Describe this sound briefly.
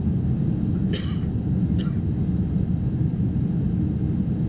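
Airliner cabin noise heard from a window seat in flight after takeoff: a steady low roar of jet engines and airflow.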